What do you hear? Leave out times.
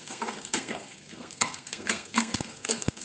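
Stainless-steel spatula stirring and scraping through peanuts, dals and curry leaves in a stainless-steel kadai of hot oil. Repeated clinks and scrapes of metal on metal sound over the sizzle of the frying tempering for upma.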